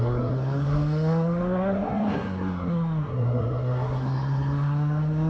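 Subaru WRX's turbocharged boxer four-cylinder engine, heard from inside the cabin, revving up under acceleration for about two and a half seconds. The revs drop with a gear change, and the engine then holds a steady cruising note.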